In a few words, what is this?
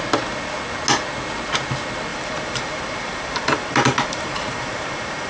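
screwdriver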